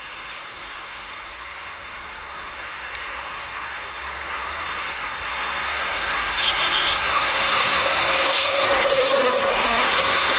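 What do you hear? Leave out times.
A long freight train of container and swap-body flat wagons passes close by on the line.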